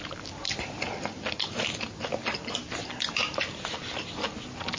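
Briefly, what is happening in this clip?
Close-miked chewing and biting of grilled meat skewers and rice.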